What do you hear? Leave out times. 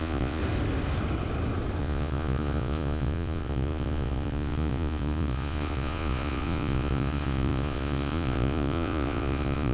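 Steady rumble of road traffic and a vehicle in motion.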